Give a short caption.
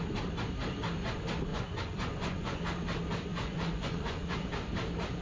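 Norfolk & Western 611, a 4-8-4 steam locomotive, running at speed, heard close up from its running board: its stack exhaust beats come in a rapid, even rhythm, with a steady low hum underneath.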